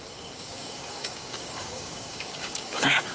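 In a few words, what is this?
monkey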